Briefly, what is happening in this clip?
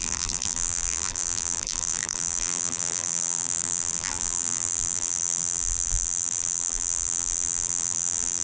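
Steady high-pitched drone of insects.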